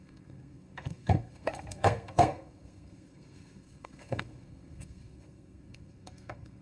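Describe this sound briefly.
A spatula knocking against a plastic food processor bowl while scraping out beet purée.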